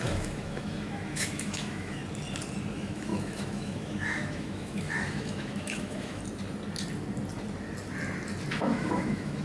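Wet chewing, smacking and lip clicks of a person eating by hand, with a scatter of short sharp clicks over a steady low hum.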